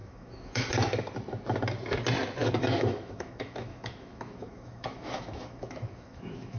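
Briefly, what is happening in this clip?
Clicks, taps and light rattling of steel MGN12 linear rails and carriage blocks being handled and fitted under a 3D-printed mounting plate.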